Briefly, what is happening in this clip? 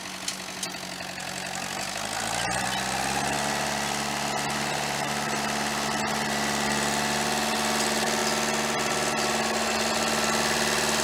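Farm tractor's diesel engine running steadily.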